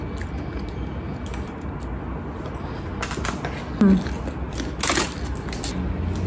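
Eating sounds: light clicks of wooden chopsticks and quiet chewing, with a short falling 'mm' from the eater about three and a half seconds in and a brief sharp clatter about a second later.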